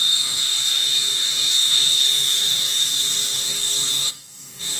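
Coil tattoo machine running with a steady buzz, its armature bar striking the front coil through a single layer of 3M tape that damps the noise. It cuts out briefly a little over four seconds in, then starts again.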